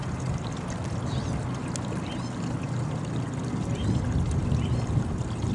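Water running steadily down a Keene KSCR concentrator sluice, fed by its 12-volt pump, as heavy black sand is tipped in from a scoop. A louder low rumble comes in near the end.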